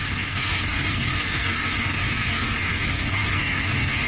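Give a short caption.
Pen-style e-cigarette drawn on in one long pull.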